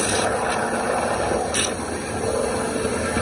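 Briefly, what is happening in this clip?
Waterjet cutter's nozzle cutting a pattern into a slab, a steady rushing noise.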